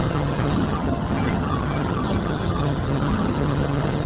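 Mercedes-Benz OF-1721L city bus under way: a steady engine drone mixed with road and tyre noise.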